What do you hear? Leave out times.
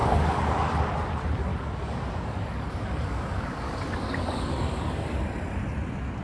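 Road traffic: cars passing, tyre and road noise swelling and fading over a low rumble.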